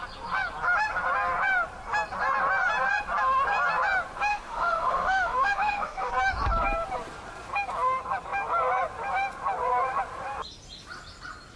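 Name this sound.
bird flock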